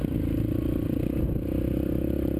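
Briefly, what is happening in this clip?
Yamaha TT-R125's air-cooled four-stroke single-cylinder engine running on a trail ride.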